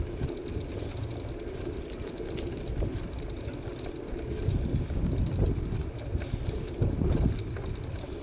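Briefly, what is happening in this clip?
Bicycle riding along an asphalt street: a steady low rumble of tyres on the road and wind on the microphone.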